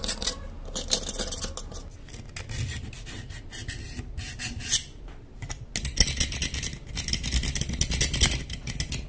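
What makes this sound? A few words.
metal scraper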